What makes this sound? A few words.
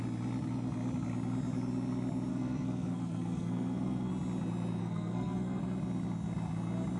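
car engine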